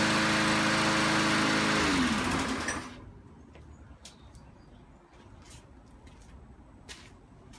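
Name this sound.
lawn mower engine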